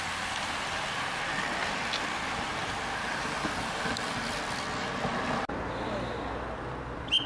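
A bunch of racing bicycles passing close by: a steady hiss and whirr of tyres and drivetrains. About two-thirds of the way through the sound cuts suddenly to a quieter background, with two short high-pitched chirps near the end.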